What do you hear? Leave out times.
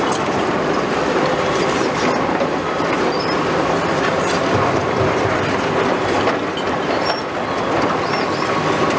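Caterpillar 320F crawler excavator driving on steel tracks, the track links clanking and squealing over its running diesel and hydraulics, with a steady high whine through much of it.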